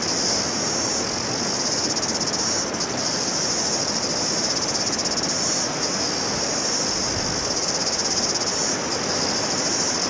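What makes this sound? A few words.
insects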